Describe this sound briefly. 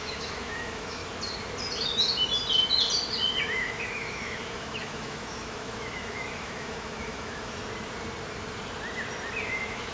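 A songbird singing.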